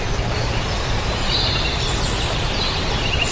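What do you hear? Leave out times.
Outdoor nature ambience: songbirds chirping and twittering on and off, over a steady low background rumble.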